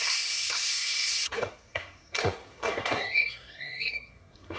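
Electric pressure cooker venting steam from its pressure release valve in a quick release, a steady hiss that cuts off suddenly about one and a half seconds in as the pressure is gone. Then several knocks and clicks with a brief squeak as the lid is turned and unlocked.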